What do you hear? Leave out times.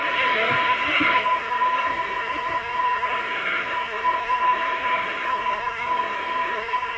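Audioline PT340 CB radio's loudspeaker playing a received steady 1 kHz test tone with a hiss of noise over it. The signal is a weak one of about 1 microvolt from a signal generator, and the receiver is being aligned for better sensitivity.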